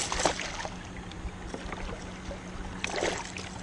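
A hooked largemouth bass thrashing and splashing at the surface beside a kayak as it is brought in. The loudest splash comes right at the start and another about three seconds in, with smaller splashes between, over a steady low hum.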